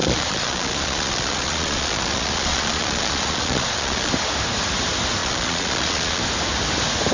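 Steady rushing noise from the Blue Star Delos ferry's churning wake and the wind over the open stern deck, with low gusts buffeting the microphone right at the start and again near the end.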